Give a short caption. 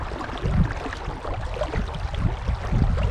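Water of the Dunajec river rushing, a steady hiss.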